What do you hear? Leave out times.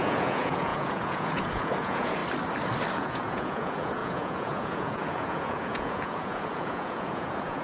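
Shallow, rocky jungle stream running over stones: a loud, steady rush of water.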